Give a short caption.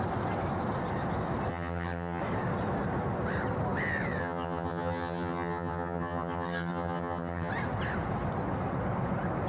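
Birds calling in harsh, scattered bursts over a steady low background rumble.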